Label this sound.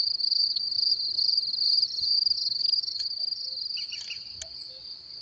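cricket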